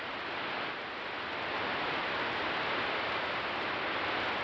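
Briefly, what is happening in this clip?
Television static: a steady hiss of white noise like an untuned TV channel.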